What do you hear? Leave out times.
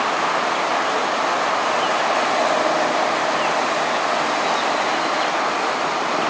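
Steady road traffic noise at a busy junction.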